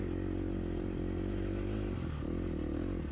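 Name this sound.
dirt bike engine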